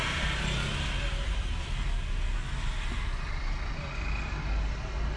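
Steady low engine and road rumble of a car driving slowly, heard from inside the cabin.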